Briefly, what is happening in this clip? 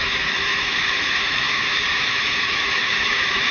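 Waterfall rushing steadily close by.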